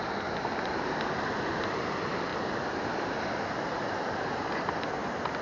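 Sea surf rushing steadily, with a couple of faint ticks near the end.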